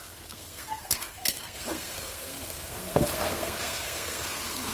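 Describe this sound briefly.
Steel spoon stirring and scraping a tomato-onion masala frying in oil in a metal kadai, with scattered sharp clicks of the spoon against the pan over a steady sizzle.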